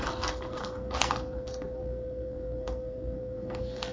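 Plastic fish shipping bag crinkling as it is handled and held open, with a few light crackles in the first couple of seconds and sparse ticks later, over a faint steady hum.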